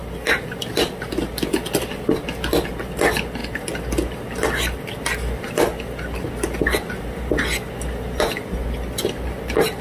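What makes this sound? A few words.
kitchen utensils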